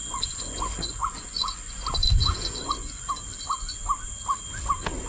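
An animal call, a short falling note repeated about two and a half times a second, over a steady high-pitched insect drone from the forest; a low thump about two seconds in.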